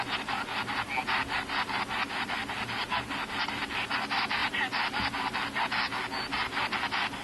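A spirit box (radio-sweep ghost box) scanning through stations: a fast, even chopping of radio static and fragments, about six a second. The investigators take one fragment for the answer "Yes."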